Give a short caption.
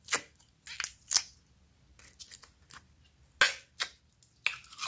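A plastic slime container being handled and opened and its glossy slime squeezed out by hand: a scattered string of sharp clicks and wet pops.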